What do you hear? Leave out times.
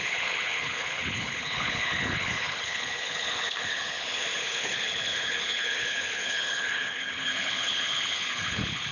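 Electric diamond core drill motor running at speed, a steady high whine as the water-fed core bit cuts into concrete.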